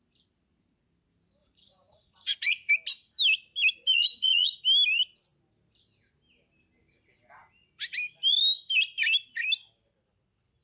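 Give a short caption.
Oriental magpie-robin singing in four bursts of varied whistled and chattering phrases.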